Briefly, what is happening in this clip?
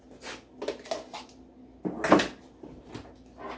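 Kitchen handling sounds.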